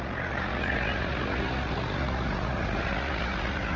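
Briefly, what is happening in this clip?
A steady roar with a low hum beneath it, the noise of a busy street-food stall.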